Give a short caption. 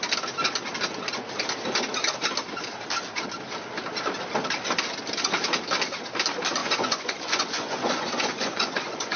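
Open carriage of a tourist mini road train rattling and creaking as it runs along a street: a dense, continuous clatter of small knocks over running noise.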